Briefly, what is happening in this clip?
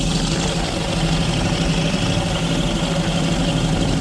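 Fishing boat's engine running steadily at cruising speed, a constant low hum, with the rushing wash of its foaming wake.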